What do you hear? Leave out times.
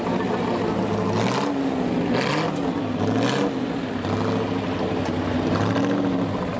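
Tatra 805 truck's engine working down a steep dirt slope, its pitch rising and falling again and again as the throttle is opened and closed. Several short hissing rushes of noise come over it.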